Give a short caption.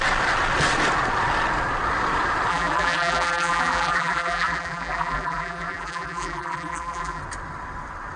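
Steady road and engine noise from a car driving on a highway, easing off slightly.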